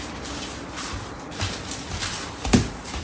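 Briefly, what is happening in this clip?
Scattered handling noises of tidying up: papers and magazines rustling, light knocks and footsteps on a wooden floor.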